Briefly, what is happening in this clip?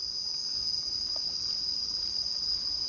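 Steady, loud chorus of insects: one unbroken high-pitched buzzing drone that holds the same pitch throughout.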